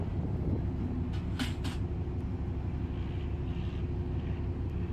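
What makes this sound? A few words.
engine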